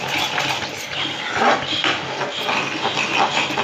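A spoon stirring and scraping a thick, bubbling tamarind-jaggery paste in a kadai. There is a brief louder sound about one and a half seconds in, then a sharp click of the spoon against the pan.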